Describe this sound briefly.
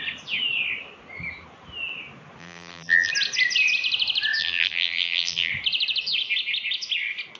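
A small songbird singing.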